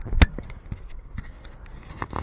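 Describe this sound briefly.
A bike clattering as it is ridden: irregular sharp knocks and clicks with scraping, over a steady rushing noise.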